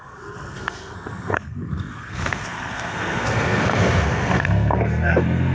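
Road and traffic noise picked up by a police body-worn camera, with a few sharp knocks from the camera and the officer's movement. About two-thirds of the way in, a low vehicle engine hum comes up and grows louder.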